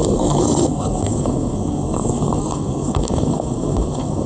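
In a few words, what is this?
clicks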